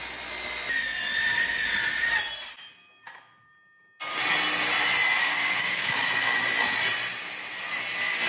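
Handheld circular saw cutting through the sheet-steel roof panel of a Mercedes Sprinter van with a steady grinding whine. The cut tails off about two and a half seconds in, and after about a second of quiet the saw starts again and keeps cutting.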